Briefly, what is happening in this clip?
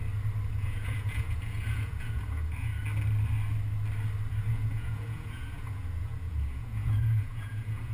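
Off-road 4x4 driving slowly over a rough forest trail.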